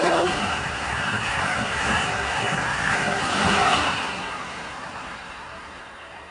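Amtrak Acela Express high-speed electric trainset passing at speed. Its horn sounds briefly at the start, dropping in pitch as the train goes by, then a loud rush of wheels and air that peaks about three and a half seconds in and fades away.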